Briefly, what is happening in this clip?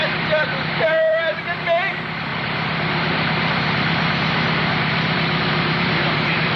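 A dune buggy's engine running steadily at idle, a constant even hum, with indistinct voices talking over it at times.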